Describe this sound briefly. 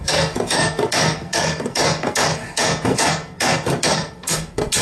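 Hand hammer beating on a steel chisel to cut the stakes off an old ball joint in a steel control arm.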